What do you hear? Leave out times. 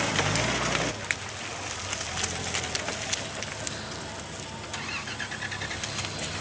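Nissan Patrol 4x4's engine working at low speed through deep mud ruts.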